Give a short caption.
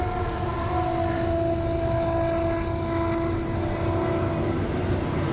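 Double-stack intermodal freight cars rolling past at speed: a steady, loud rumble of steel wheels on the rails.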